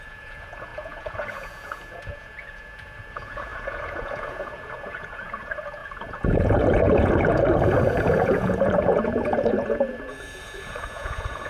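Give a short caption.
Scuba divers breathing through regulators underwater.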